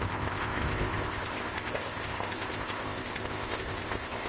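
Noodle soup simmering in a pan: a steady bubbling hiss.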